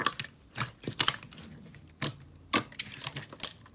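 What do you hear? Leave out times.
Soft pink slime being pressed and folded by fingers, making sharp clicking pops.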